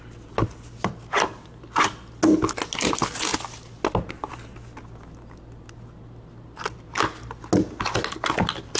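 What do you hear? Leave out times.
Trading card packs being torn open and cards handled: irregular crinkling and sharp clicks in several bursts.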